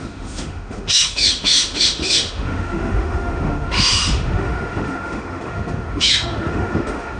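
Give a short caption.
Caged green parrots giving short, harsh squawks.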